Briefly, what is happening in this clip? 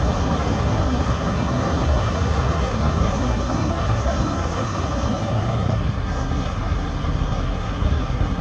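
Diesel engine of a boom crane truck running steadily as it powers the crane holding a roof truss.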